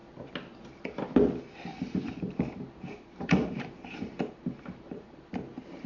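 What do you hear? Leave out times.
Handling noise from a Rotax 503 recoil pull-starter being reassembled by hand: irregular small clicks and knocks of its plastic pulley and metal spring parts.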